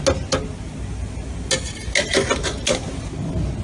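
Metal barbecue tongs clicking against the handle of a stainless steel grill cabinet drawer as the drawer is pulled open: a handful of sharp, irregular metallic clicks, the loudest two about two and three seconds in.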